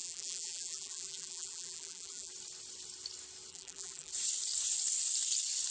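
Climbing perch pieces rubbed with turmeric, chili paste and salt sizzling in hot oil in a frying pan, a steady hiss with small crackles. About four seconds in, the sizzle turns suddenly louder as another piece of fish is laid into the oil.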